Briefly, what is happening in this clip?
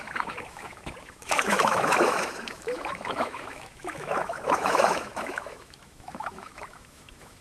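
Kayak paddle strokes: the paddle blades dip and swish through calm water.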